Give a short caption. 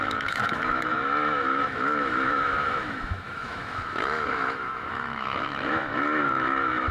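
Dirt bike engine heard from the onboard camera, revving up and falling back again and again through the gears as the bike is ridden hard round a motocross track.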